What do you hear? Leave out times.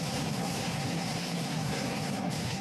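Gravity-feed paint spray gun hissing as clear coat is sprayed onto motorcycle body panels in long passes, the hiss cutting off briefly several times when the trigger is released. A steady machine hum runs underneath.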